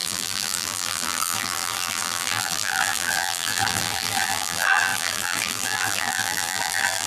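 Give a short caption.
Sweet-sour orange chicken sauce, thickened with a cornflour slurry, sizzling and bubbling in a non-stick wok over a gas flame while a spoon stirs it, with light scrapes and taps of the spoon on the pan.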